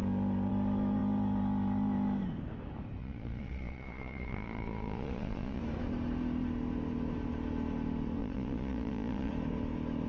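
Small off-road vehicle engine running at steady revs, dropping off sharply about two seconds in, then picking back up about six seconds in and holding steady.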